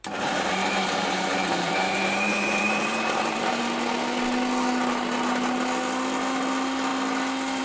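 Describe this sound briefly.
Unitec electric mixer grinder's motor running loud and steady, grinding peanuts in its steel jar into peanut butter.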